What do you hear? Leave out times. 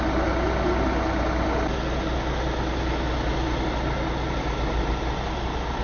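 Heavy truck's diesel engine idling steadily, a low continuous rumble.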